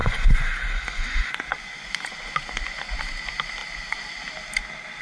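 Water sloshing and a couple of heavy knocks as a fish is lifted in a landing net, followed by quieter water sounds with scattered small sharp clicks.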